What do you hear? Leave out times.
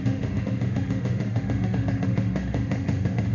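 Yamaha RXS 115's single-cylinder two-stroke engine running steadily without revving.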